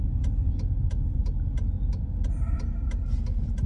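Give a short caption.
Pickup truck driving slowly, heard from inside the cab: a steady low engine and road rumble, with a string of light, irregular clicks.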